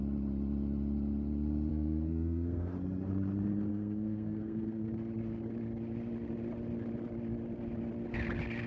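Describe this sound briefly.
Motorcycle engine running while being ridden along a street.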